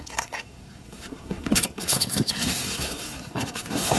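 Plastic toy crane being handled in its styrofoam packaging: a few light clicks, then from a couple of seconds in, irregular scraping and rustling of plastic against foam.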